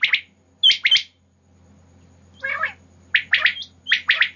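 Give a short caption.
Caged quail calling over and over.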